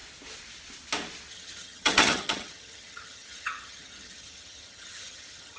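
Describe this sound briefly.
Dry-erase marker and eraser working a whiteboard: scattered faint taps and short squeaks.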